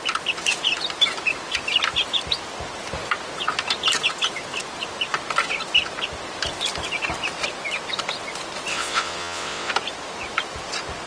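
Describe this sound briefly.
Young chickens peeping in short high notes as they feed, with the taps of beaks pecking at spaghetti.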